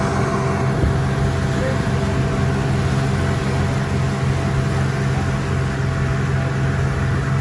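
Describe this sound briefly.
An engine running at a steady speed, a constant hum.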